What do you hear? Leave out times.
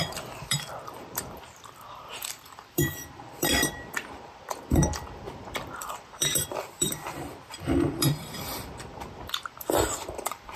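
A person chewing and crunching salad, with irregular crisp bites and a few light clinks, as of a utensil against a dish.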